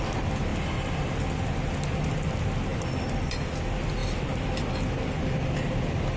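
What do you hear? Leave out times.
Steady background din with a faint low hum and scattered small clicks and clinks.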